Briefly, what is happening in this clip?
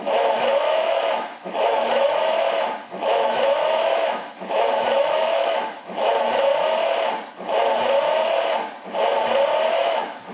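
Starter motor cranking a Studebaker 289 V8 with its spark plugs out, in a steady, even rhythm, with a whine that rises over and over. The engine is being turned over cold for a compression test on one cylinder.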